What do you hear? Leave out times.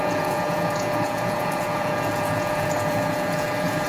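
Ward 3A capstan lathe running steadily while a turret-held twist drill bores a deep hole in a bush under flood coolant, the coolant pouring and splashing over the drill and work. The machine gives a steady tone under the splash of the coolant.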